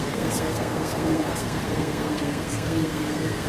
Castello, Venezia, Italy - Confusion at Biennale di Venezia. Creepy.
Binaural recordings. I suggest to listen with headphones and to turn up the volume.
Just shot a "sound-photograph" of this place, during one of the most important Festivals of Art and Architecture of the world. I find it a bit creepy.
Recordings made with a Tascam DR-05 / by Lorenzo Minneci
November 2016